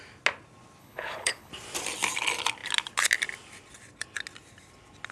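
Metal spoon clinking and scraping against a stainless steel saucepan while stirring brown sugar into cooked sweet potato chunks, then a few light clicks near the end.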